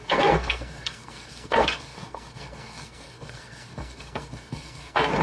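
A paper towel rubbing against a hard plastic game piece as it is wiped clean, in three brisk scrubbing strokes (at the start, about two seconds in, and near the end) with quieter wiping between.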